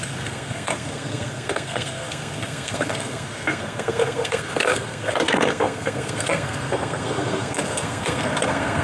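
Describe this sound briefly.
Scattered clicks and knocks of pliers and wires being handled during car-alarm wiring.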